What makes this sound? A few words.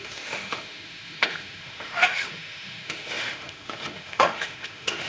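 spatula stirring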